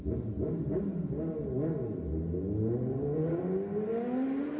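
Superbike engine revving, its pitch rising and falling in quick blips, then climbing steadily through the second half as it accelerates.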